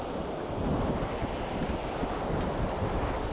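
Surf breaking and washing up the sand, with wind buffeting the microphone.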